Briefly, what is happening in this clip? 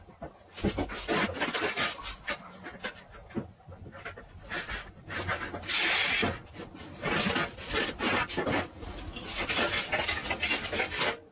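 Scratching, rubbing and clicking from tile work.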